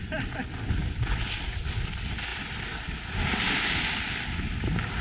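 Skis sliding and scraping over groomed snow, with wind rumbling on the microphone. About three seconds in, a louder scraping hiss lasts for about a second.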